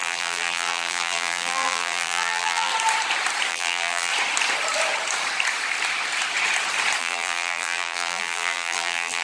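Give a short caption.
Audience applauding steadily, dense clapping with a few voices among it.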